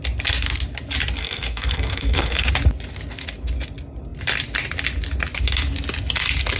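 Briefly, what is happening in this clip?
Popping candy packets being crinkled and torn open by hand and their crystals tipped out onto a plate.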